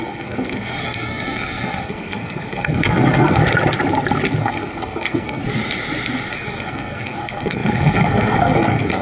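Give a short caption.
A scuba diver breathing through a regulator, heard underwater.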